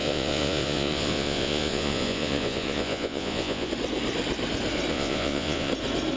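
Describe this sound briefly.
Helicopter turbine engine and two-blade main rotor running on the ground at idle: a loud, steady rumble with a faint high whine.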